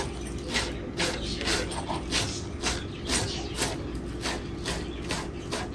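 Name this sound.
knife chopping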